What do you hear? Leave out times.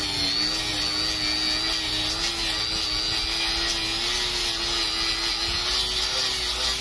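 Handheld angle grinder running continuously against a carved wooden sign, grinding down the wood in place of gouging with a chisel. Its whine wavers up and down in pitch as the disc is pressed into and moved across the wood.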